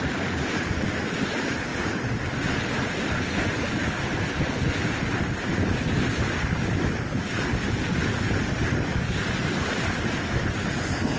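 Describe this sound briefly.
Bow wave and spray rushing along a sailboat's hull under way, with wind buffeting the microphone.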